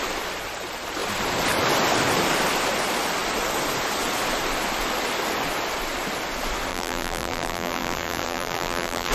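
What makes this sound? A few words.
rain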